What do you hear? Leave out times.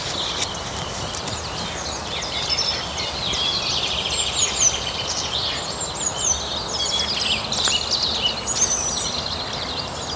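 Dawn birdsong: several small songbirds chirping and trilling on and off over a faint steady hiss.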